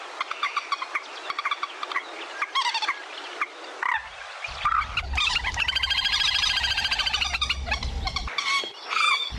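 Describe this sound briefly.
Rail-family waterbirds (swamphen and moorhen type) calling.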